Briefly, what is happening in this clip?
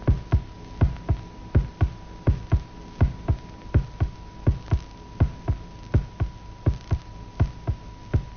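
Amplified heartbeat.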